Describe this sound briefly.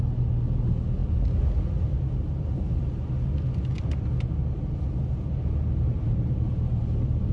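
Steady low drone of a car's engine and tyres heard from inside the cabin on a wet road.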